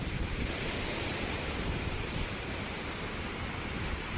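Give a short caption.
Small surf washing up on a sandy beach in a steady hiss, with wind buffeting the microphone in a low, uneven rumble.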